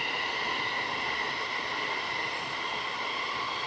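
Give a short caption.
JR East 205 series electric commuter train running at speed, a steady rumble of wheels and rails with several sustained whining tones that drift slowly in pitch.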